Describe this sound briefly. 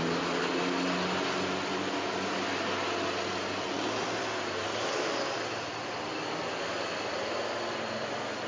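Road traffic passing close by.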